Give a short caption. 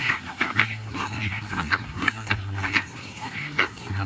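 Domestic ducks quacking while they feed, over a dense, rapid clatter of bills pecking at rice in a plastic tray.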